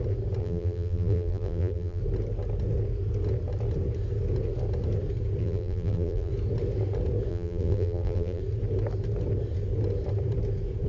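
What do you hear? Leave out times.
Steady low rumble of a road bicycle rolling on a paved road, with tyre and road vibration carried into a handlebar-mounted camera.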